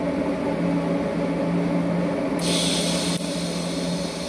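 TIG welder humming steadily. About two and a half seconds in, a 90-amp DC arc strikes with a bright burst of hiss lasting under a second, then settles into a softer steady hiss as a bolt is tacked to steel.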